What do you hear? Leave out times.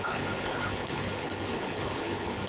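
A spoon scraping thick ground coconut chutney off a tray into a plastic bowl.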